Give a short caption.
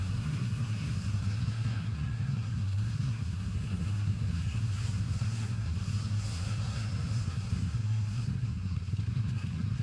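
ATV (quad bike) engine running close by under load, its revs rising and falling several times, with a steady hiss over it.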